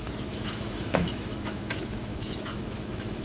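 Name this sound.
food handling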